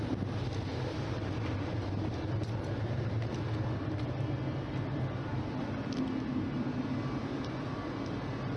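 A steady low engine drone with a constant hiss over it, unchanging throughout.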